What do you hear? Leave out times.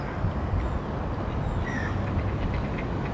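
Ducks and gulls on a pond calling in short, scattered cries, about four in all, over a steady low rumble of wind on the microphone.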